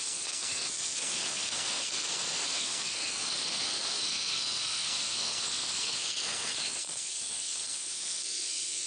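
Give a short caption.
Loud, steady hiss of a high-pressure jet played over engine parts (the EGR valve and intake manifold) as they are cleaned.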